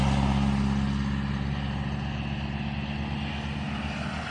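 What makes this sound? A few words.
vehicle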